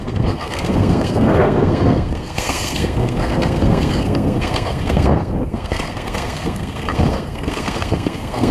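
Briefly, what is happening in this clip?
Downhill mountain bike descending a rough dirt trail at speed: wind rushing over the camera microphone, tyres rumbling over rocks and roots, and a steady run of knocks and rattles from the bike.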